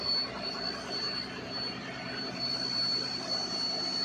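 Diesel engine of a crawler piling rig running steadily at close range, with a thin, steady high whine over it.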